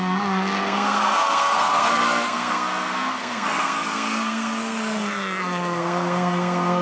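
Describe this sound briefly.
Rally car engines, Renault Clios among them, at high revs, the note climbing and dropping back at each gear change.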